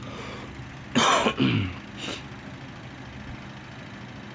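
A man clears his throat with a short cough about a second in, followed by two smaller throat sounds, over a steady low background hum.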